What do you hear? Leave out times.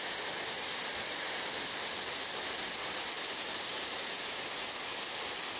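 Waterfall: a steady, even rush of falling water, hissy and unbroken throughout.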